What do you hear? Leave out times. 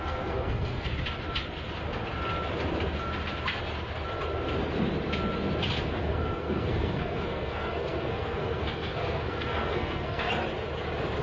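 Caterpillar mini excavator's diesel engine idling.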